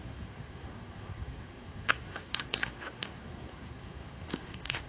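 Nail polish bottles and caps being handled: two clusters of light, sharp clicks, about two seconds in and again near five seconds.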